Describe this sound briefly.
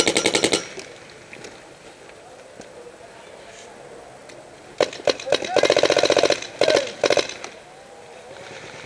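Electropneumatic paintball markers firing rapid strings of shots.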